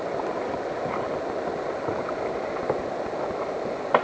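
Steady, dull rush of river water, with light knocks scattered through it and one sharper knock a little after three and a half seconds in.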